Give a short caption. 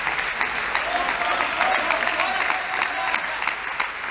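Table tennis rally.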